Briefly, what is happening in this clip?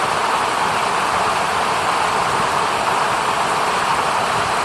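Shallow mountain stream rushing over rocks.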